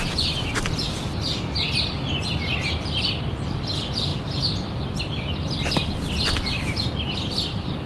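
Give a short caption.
Small birds chirping continually in quick repeated calls over a low, steady outdoor background hum.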